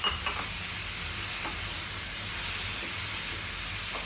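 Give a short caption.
Green chickpeas and tomato-onion masala sizzling steadily in a frying pan as a wooden spatula stirs them. The spatula gives occasional sharp knocks against the pan.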